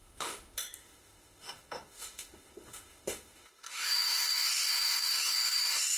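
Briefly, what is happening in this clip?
A few light metal clicks and taps from an Allen key at the mill vise.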